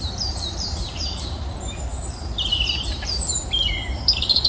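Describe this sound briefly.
Small songbirds singing throughout, in quick runs of short repeated high notes with overlapping calls, over a steady low background rumble.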